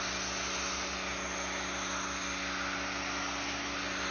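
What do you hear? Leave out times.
Pressure washer running steadily: the pump's motor hum under the hiss of the water jet blasting a wet car carpet.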